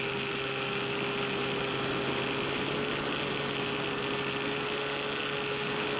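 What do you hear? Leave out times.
Electric motor and propeller of a Bixler-type foam RC plane running steadily in flight, heard from the camera on board.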